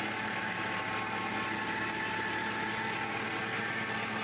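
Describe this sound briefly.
Preet 6049 tractor's diesel engine running steadily under load, heard from the driver's seat, while it pulls a 13-tine cultivator through the soil.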